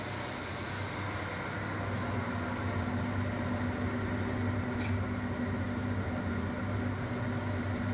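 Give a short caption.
Seydelmann K120 AC8 bowl cutter running empty, its bowl turning and knife shaft spinning: a steady mechanical whirr with a hum.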